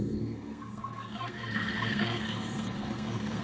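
2003 Suzuki Hayabusa's inline-four engine idling steadily on its stand, running on a newly installed replacement fuel pump.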